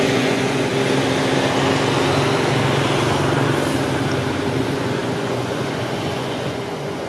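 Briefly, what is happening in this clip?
Road traffic: a steady hum of vehicle engines over tyre noise.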